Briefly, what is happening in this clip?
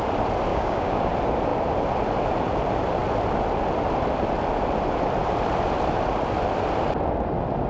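Steady, loud wind rushing over an action camera's microphone during paraglider flight, a dense low rumble with no other clear sound.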